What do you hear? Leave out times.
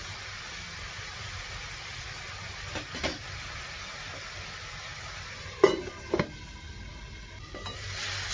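Vegetables sizzling in a frying pan on a gas burner while a metal ladle stirs and scrapes them, with scattered sharp clinks of the ladle against the pan.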